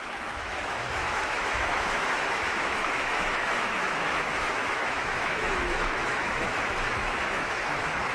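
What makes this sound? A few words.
applause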